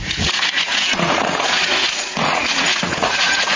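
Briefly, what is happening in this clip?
Coins rattling inside a hollow plastic piggy bank and clinking as they are shaken out and drop onto a pile of coins in a cardboard box: a continuous, irregular clatter.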